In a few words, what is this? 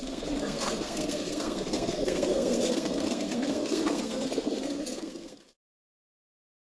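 pigeons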